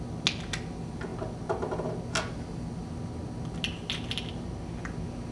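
A handful of faint, sharp clicks and light rustling from small plastic parts being handled: the clear plastic sample probe handle of a gas detector being taken apart to change its filters.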